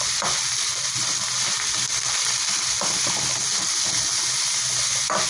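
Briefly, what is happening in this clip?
Chopped onion and carrot sizzling in hot oil in a metal wok as a metal spoon stirs them. There are a few sharp clinks of the spoon against the pan.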